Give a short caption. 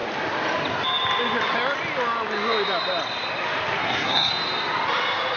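Busy volleyball hall: many voices talking and calling out across several courts, with sneakers squeaking on the hardwood floor and volleyballs being hit and bouncing, all echoing in the large gym.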